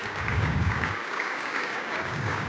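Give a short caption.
Audience applauding, a steady even clapping that lasts throughout.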